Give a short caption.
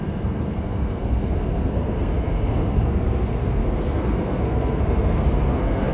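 R68-series New York City subway train pulling into an underground station: a rumble of steel wheels on rail that grows louder as it nears, with a few clacks.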